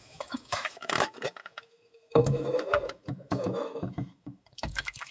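Water poured from a plastic bottle into the plastic tank of a small tub-shaped humidifier, coming in three uneven spells. A few light handling clicks and one sharp knock come first, about a second in.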